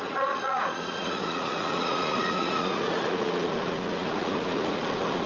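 New E5-series Shinkansen cars rolling slowly over the rails: a steady rumble of wheels on track, with a few faint steady whining tones above it.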